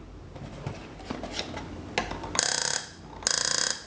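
Spark gap of a homemade EMP device firing in two bursts of about half a second each, a rapid crackling buzz of sparks jumping the gap as high voltage is fed to the coil. Quiet handling noise comes before the bursts.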